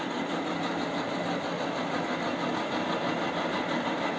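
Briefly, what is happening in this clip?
Horizontal milling machine running steadily under power, a dense, even machine noise with a faint steady hum.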